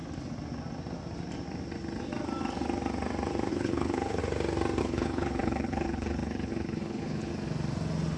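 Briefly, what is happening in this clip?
A motor vehicle's engine running steadily.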